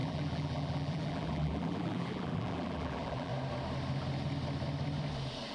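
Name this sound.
car engine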